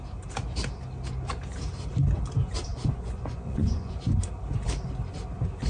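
Hands drumming along on a desktop: scattered taps and a few heavier low thumps in pairs, the loudest about two seconds and four seconds in.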